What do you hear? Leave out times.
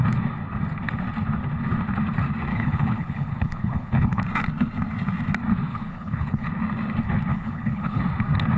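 A dog sled travelling over snow: a steady rumble and hiss of the sled runners, with wind buffeting the microphone and a few brief knocks from bumps.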